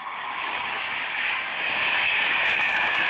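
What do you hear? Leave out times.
Virgin Pendolino electric express train passing through the station at speed.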